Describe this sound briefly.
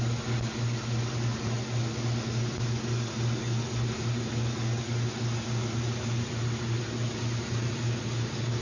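Running aquarium equipment: a steady low hum that pulses fast and evenly, with a hiss over it, from the air supply feeding a bubble curtain and the tank's other machinery.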